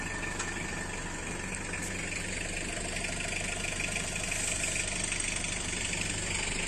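Motorcycle engine idling steadily while the bike stands still.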